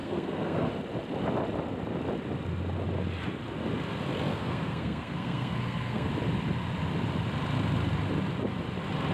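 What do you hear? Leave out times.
Motorcycle engine running while riding, its pitch rising and shifting with changes in speed, under a steady rush of wind and road noise.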